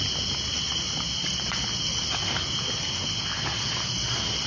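Steady chorus of night insects, with soft footsteps on a forest path beneath it. One sharp click about a third of the way in.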